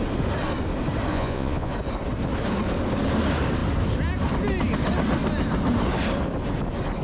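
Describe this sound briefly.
Double-stack intermodal container well cars of a Norfolk Southern freight train rolling past close by at speed: a steady, loud rumble with wheels clicking over rail joints.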